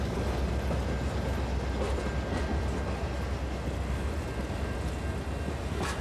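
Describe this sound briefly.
Alaska Railroad passenger cars of the Denali Star rolling slowly past on the rails.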